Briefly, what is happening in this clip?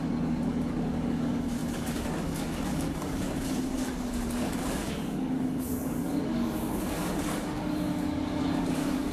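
Alexander Dennis Enviro200MMC single-deck bus heard from inside the passenger saloon: diesel engine and Allison automatic gearbox running steadily under way.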